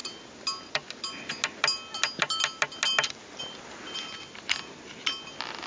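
Metal clinking: a quick run of sharp clinks that each ring briefly, busiest from about one and a half to three seconds in, then a few single clinks.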